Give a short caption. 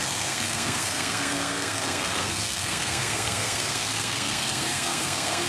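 Several demolition derby cars' engines running and revving together, their pitches wavering up and down over a dense, steady wash of noise.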